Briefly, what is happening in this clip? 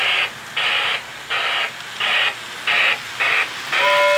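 Lionel 784 O scale model steam locomotive running on its track. It gives two whistle blasts, each a steady multi-tone chord.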